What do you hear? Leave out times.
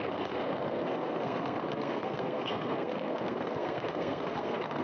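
Aerial fireworks shells bursting in a dense, continuous run of bangs and crackles, with wind buffeting the microphone.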